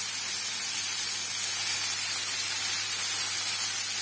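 Egg-and-flour-coated chicken strips shallow-frying in hot vegetable oil in a pan: a steady sizzle.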